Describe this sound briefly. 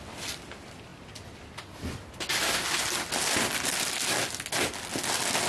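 Clear plastic packaging bag crinkling and crackling as it is handled and pulled off a folded suit.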